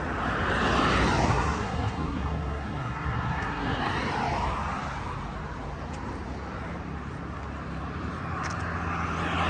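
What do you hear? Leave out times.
Road traffic: cars passing one after another on the street alongside, each swelling up and fading away, over a steady low rumble.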